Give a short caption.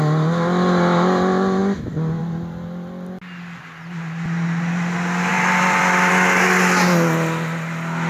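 Rally cars at full stage pace, one after another, engines revving hard. The pitch climbs and drops as the drivers change gear, falling sharply where they lift off for corners.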